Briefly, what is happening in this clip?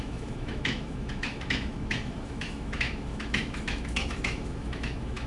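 A pen writing on an interactive whiteboard: a quick, irregular run of short scratches and taps as each letter is stroked out, over a steady low hum.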